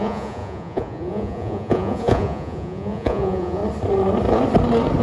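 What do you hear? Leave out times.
Nissan GT-R R35's twin-turbo V6 being blipped repeatedly while standing still, the engine note rising and falling about half a dozen times. Sharp cracks and pops come from the exhaust as its flame tune ignites fuel there, shooting flames.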